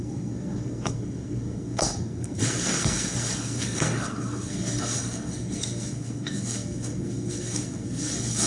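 Slime being kneaded and folded by hand as pigment powder is worked in, with sticky squishing and a few sharp clicks, the loudest about two seconds in.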